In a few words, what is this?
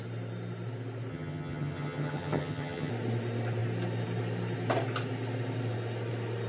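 arc welder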